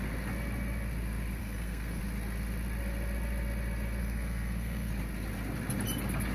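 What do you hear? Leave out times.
Diesel engine of heavy earthmoving machinery running steadily, its pitch wavering a little, with scattered light clicks and clanks.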